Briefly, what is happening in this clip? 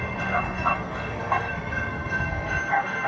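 A Siemens light-rail trolley runs past a grade crossing while the crossing bells ring steadily.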